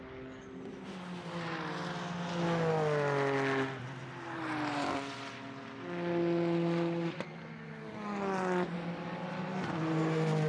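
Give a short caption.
Ligier JS P4's naturally aspirated 3.7-litre Ford Cyclone V6 race engine, driven hard: it revs up through the gears, shifts and drops in pitch as the car passes on track several times.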